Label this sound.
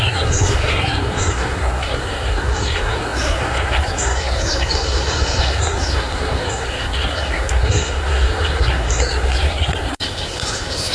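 bird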